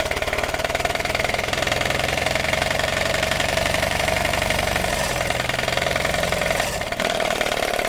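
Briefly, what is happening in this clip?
3D-printed single-cylinder VTEC engine model running on compressed air with VTEC off, driving an inertia-dyno flywheel.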